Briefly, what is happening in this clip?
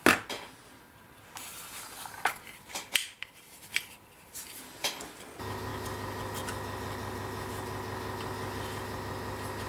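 Small clicks and taps of steel tweezers and plastic model parts being handled on a cutting mat.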